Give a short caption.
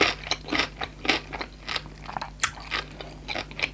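Close-miked ASMR eating sounds: a person biting and chewing food.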